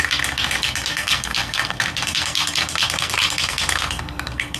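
Aerosol can of clear coat being shaken hard by hand, its mixing ball rattling inside in a rapid, steady clatter that eases off near the end. The shaking mixes the clear coat before spraying.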